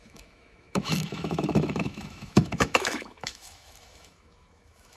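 A toy monster truck plunging into a clear plastic tub of water covered with floating plastic balls: a burst of splashing and rattling about half a second in, lasting some two and a half seconds, with a sharp knock partway through.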